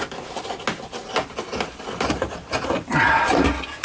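A wooden workpiece clamp being undone by hand, with small clicks and knocks, then the routed pine board scraping across the wooden table as it is pulled free near the end.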